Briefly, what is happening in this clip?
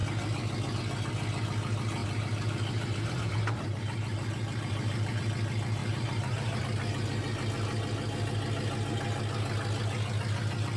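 1955 Pontiac truck's engine running steadily under way, heard from inside the cab as a strong, even low hum.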